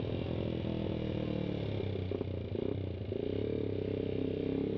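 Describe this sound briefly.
Suzuki Satria FU 150's single-cylinder four-stroke engine, fitted with a loud open aftermarket "brong" exhaust, accelerating through the gears.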